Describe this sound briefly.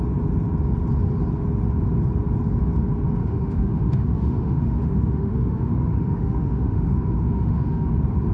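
Steady cabin noise inside a Boeing 737 MAX 8 airliner: a deep, even rumble with a faint steady hum above it, unchanging throughout.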